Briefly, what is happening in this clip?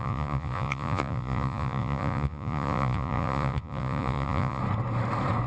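Rush of wind, tyre and drivetrain noise picked up by a camera mounted on a cyclocross bike racing at speed over wet tarmac, with a strong steady low hum and scattered knocks from bumps.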